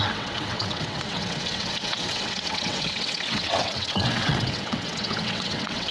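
Sliced young jengkol (dogfruit) frying in hot oil in a wok, the oil sizzling steadily, with a few scrapes and clicks of the spatula against the wok as the cooked pieces are lifted out.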